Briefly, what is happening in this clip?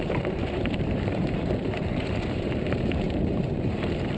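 Montague Paratrooper Pro mountain bike ridden along a gravel trail: tyres rolling over the gravel, an occasional light rattle, and wind rushing over the microphone.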